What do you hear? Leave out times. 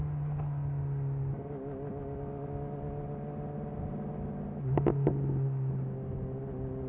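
BMW S 1000 XR inline-four running through a Cobra slip-on exhaust with the dB killer removed.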